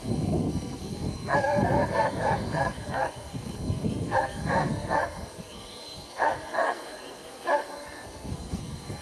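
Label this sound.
dog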